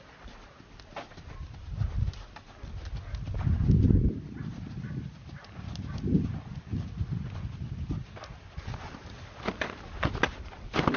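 A palomino Morgan horse's hooves thudding on soft sand as he moves around the pen in an uneven, dull clip-clop.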